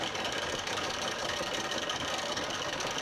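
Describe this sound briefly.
Pile hammer driving steel sheet piling: a rapid, steady mechanical clatter of fast repeated blows.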